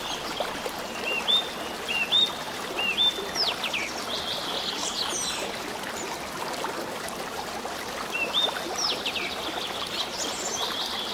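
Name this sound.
bird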